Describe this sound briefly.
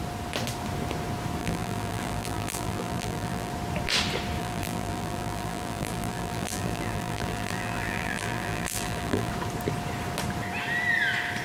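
Wood campfire crackling with sharp, irregular pops and snaps.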